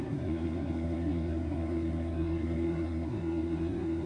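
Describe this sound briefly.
Steady cabin noise inside a Boeing 737-800 airliner on the ground before takeoff. A constant low hum carries one held mid-pitched tone above it.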